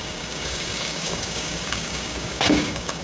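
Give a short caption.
A metal spatula scrapes and knocks against a baking sheet as roasted vegetables are pushed off it into a pot of broth. There are about six sharp, irregular scrapes.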